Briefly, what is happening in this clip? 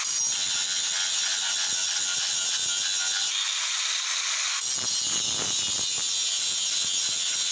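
Handheld electric angle grinder with an abrasive disc grinding a steel mandau blade: a steady high whine and grinding scrape.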